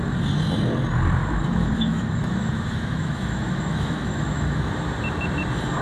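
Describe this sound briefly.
Steady background rumble of road traffic.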